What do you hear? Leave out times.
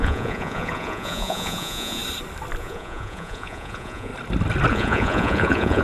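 Scuba diver breathing through a regulator underwater.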